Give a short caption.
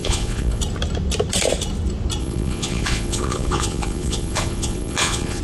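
Brass carriage clock handled with gloved hands, with scattered small clicks and knocks from its case and glass door.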